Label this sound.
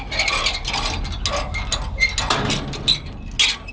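trailer jack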